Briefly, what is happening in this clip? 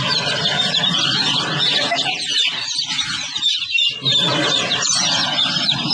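Many baby chicks peeping at once, a dense, continuous chorus of short high cheeps, over a steady low background noise.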